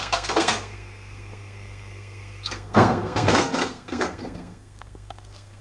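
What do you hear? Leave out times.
Coca-Cola vending machine working.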